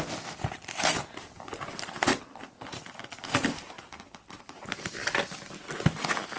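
A husky tearing open a cardboard parcel with its teeth and paws: irregular ripping and crumpling of cardboard and paper.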